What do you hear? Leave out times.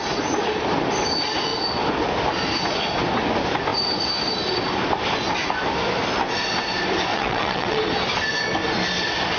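Freight cars rolling past: a steady rumble of steel wheels on the rails, with clacking over rail joints and a thin high wheel squeal that comes and goes.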